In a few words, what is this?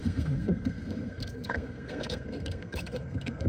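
clicks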